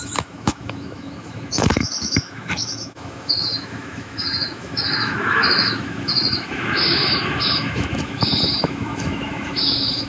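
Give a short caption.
A bird singing at night: a string of varied short high phrases, each repeated several times in quick runs.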